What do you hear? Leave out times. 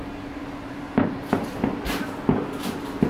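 Fireworks shells bursting.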